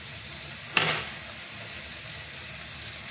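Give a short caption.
Lamb pieces sizzling in a stainless steel pan.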